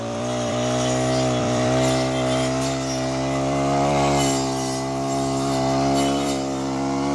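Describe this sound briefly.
Backpack brush cutter engine running steadily while its shaft-driven cutting head clears grass and weeds.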